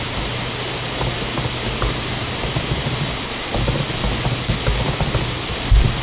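Typing on a computer keyboard: scattered light keystrokes over a steady computer-fan hiss, with one sharper click a little after the middle and a heavier key press near the end.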